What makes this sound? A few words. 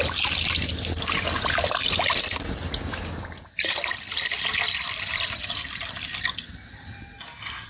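stirring liquid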